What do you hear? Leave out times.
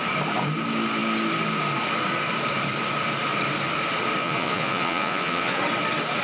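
Noodles stir-frying in a steel wok over an open fire.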